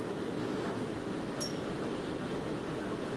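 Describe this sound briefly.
Steady interior rush and hum of an R179 subway car standing in a station, even and unchanging, with a few faint ticks.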